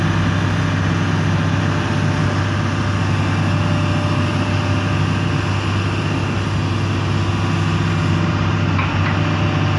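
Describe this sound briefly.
Case CX210 excavator's diesel engine running steadily while the long-reach boom and bucket are worked. A few sharp knocks come from the moving arm and bucket.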